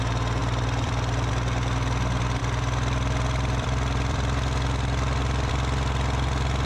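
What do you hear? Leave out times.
Irrigation pump engine running loudly and steadily at close range.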